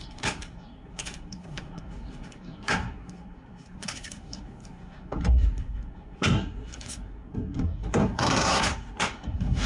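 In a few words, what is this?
hammer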